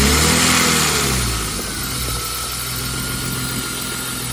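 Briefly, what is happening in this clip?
BMW E34 525i's inline-six engine starting.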